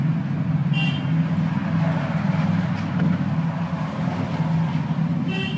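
Background road traffic: a steady low hum with two short high-pitched toots, about a second in and near the end.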